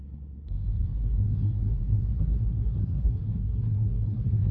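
A car driving on a rain-wet road: a loud, steady low rumble of road and tyre noise that comes in suddenly less than a second in.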